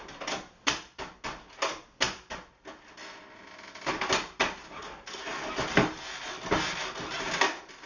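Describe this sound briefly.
Hand repeatedly banging and pressing on a portable CD radio boombox on a wooden shelf.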